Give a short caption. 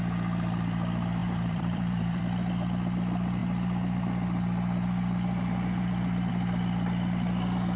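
Massey Ferguson 185 tractor's four-cylinder diesel engine running steadily.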